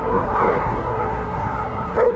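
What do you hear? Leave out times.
Dogs barking and yipping over the steady din of a busy hall.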